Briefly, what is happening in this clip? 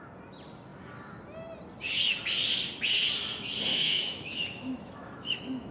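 Japanese macaques calling.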